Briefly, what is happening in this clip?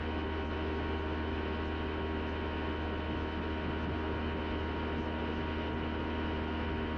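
Tow boat's engine running steadily at skiing speed, heard from on board: a constant drone with a steady hum that does not change.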